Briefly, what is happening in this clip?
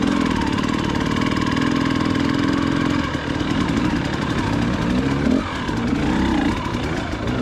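Dirt bike engine ridden along a rough trail, the throttle opened and closed over and over so the engine note rises and falls, with a few brief drops when the throttle is shut.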